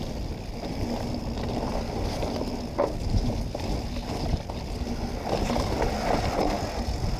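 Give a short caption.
Mountain bike ridden fast down a dirt forest singletrack: tyres rumbling over the dirt, with frequent sharp knocks and rattles from the bike over bumps.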